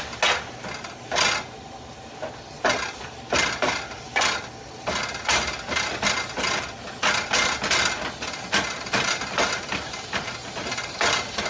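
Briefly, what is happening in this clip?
Cooking utensil chopping at raw ground beef in a frying pan, breaking it up: an irregular clatter of knocks and scrapes against the pan, with a few sharper taps standing out.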